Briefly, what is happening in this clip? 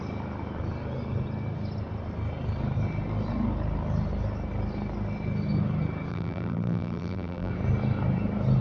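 Three military helicopters flying over in formation.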